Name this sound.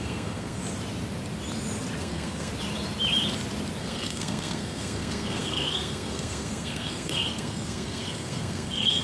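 leaf litter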